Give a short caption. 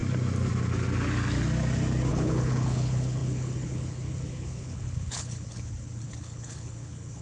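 A motor vehicle driving past.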